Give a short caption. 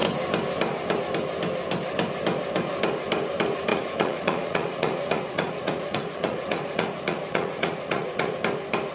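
Power hammer forging a red-hot spring-steel sword blade.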